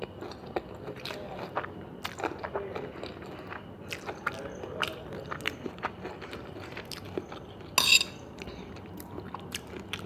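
Close-miked chewing of chow mein noodles, a steady run of small wet clicks and crunches, with one brief louder noise about three quarters of the way through.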